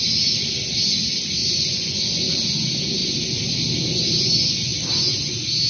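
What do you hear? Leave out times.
Insects shrilling: a continuous high buzz with a pulsing rhythm running through it, over a low background rumble.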